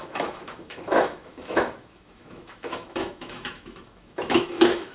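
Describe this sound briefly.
Plastic drain hoses being handled and pushed into a wall-mounted washer outlet box: irregular knocks, clicks and scraping rustles.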